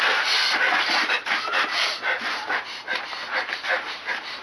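A person panting rapidly through an open mouth, short breathy puffs several times a second.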